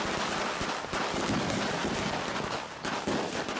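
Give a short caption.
A firecracker chain going off.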